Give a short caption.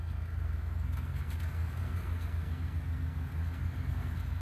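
Off-road 4x4's engine running steadily.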